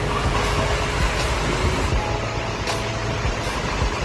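A large bus diesel engine idling steadily with a low, even rumble.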